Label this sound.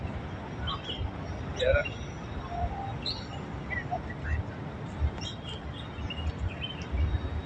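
bird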